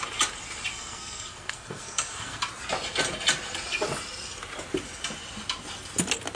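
Scattered light clicks and clinks of hand tools and metal engine parts being handled, over a faint steady low hum.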